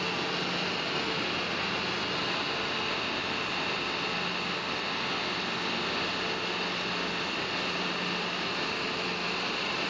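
Electric lift motor of a direct-cooling block ice machine running steadily, a constant machine hum with a high whine over it, as it drives the ice-mould platform.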